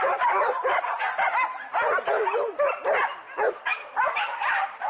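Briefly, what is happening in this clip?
A pack of wild boar hunting dogs barking and yelping many at once, in a rapid, overlapping din.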